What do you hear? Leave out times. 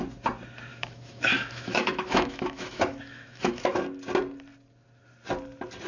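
Scattered metal clinks, knocks and scrapes as the oil filter and the oil pan of a 1994 Saab 9000 are worked loose by hand and lowered.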